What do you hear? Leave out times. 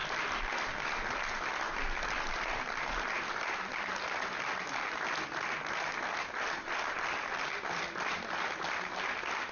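Audience applauding.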